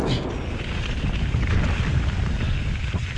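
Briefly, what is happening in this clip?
Wind buffeting the microphone in a steady low rumble as a mountain bike rides down a dirt and gravel trail.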